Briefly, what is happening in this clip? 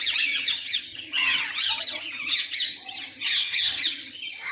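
Many small birds chirping and chattering in trees, loud bouts of busy high calls with quieter spells between.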